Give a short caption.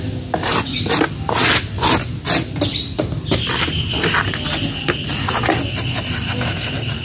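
A metal spoon scraping and tapping on wet cement mortar and its sheet-metal mould as the surface is smoothed: irregular short scrapes and clicks.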